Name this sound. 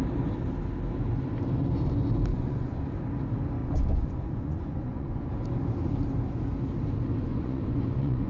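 road traffic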